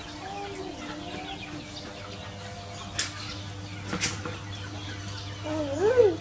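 Animal calls: a quick run of short rising-and-falling calls near the end, with two sharp clicks or knocks in the middle.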